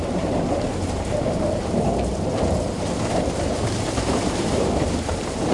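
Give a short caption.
Herrenknecht tunnel boring machine breaking through: a steady, loud rumbling and grinding of the cutterhead against crumbling rock, with the hiss of water hoses spraying the cutterhead to keep the dust down.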